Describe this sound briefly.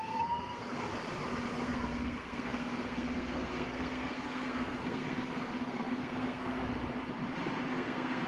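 Loram rail grinder train passing at close range: a steady, loud rumble and grinding noise of its grinding stones working the rail.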